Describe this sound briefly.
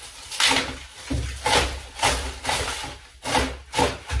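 Plastic packaging crinkling and rustling in irregular bursts as small parts are unwrapped by hand.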